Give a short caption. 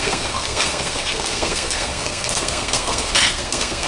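Wood fire crackling in a chulha under a griddle: a steady hiss with scattered sharp pops.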